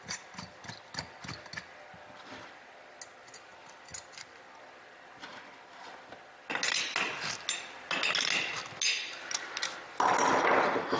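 Small metal clicks of washers and nuts being fitted by hand onto the wheel-half bolts of a Matco aircraft wheel. From about six and a half seconds in come louder bursts of metal clatter from a hand tool as the nuts are run down.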